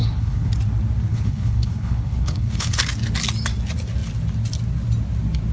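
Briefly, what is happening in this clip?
A cat scuffling in dry soil and leaves as it lunges at a praying mantis.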